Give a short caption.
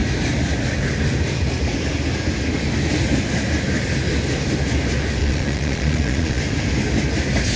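Freight cars of a mixed manifest train rolling past, their steel wheels on the rails making a steady loud rumble.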